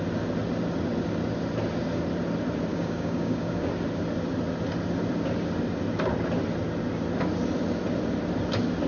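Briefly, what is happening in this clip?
JCB backhoe loader's diesel engine running steadily under load as the backhoe digs, with a handful of sharp knocks as the bucket and arm work.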